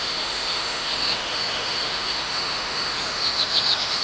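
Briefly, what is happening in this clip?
A steady high-pitched insect trill.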